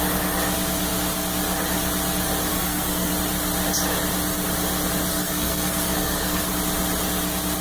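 Low, steady mains hum with faint hiss from an idling Gorilla GG110 solid-state guitar amplifier, with no notes played. There is one faint tick about four seconds in.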